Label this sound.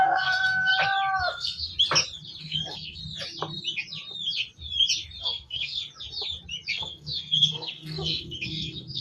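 rooster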